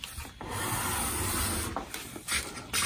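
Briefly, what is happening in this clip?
Logan handheld mat cutter drawn along an aluminum straightedge, its blade slicing through thick mat board.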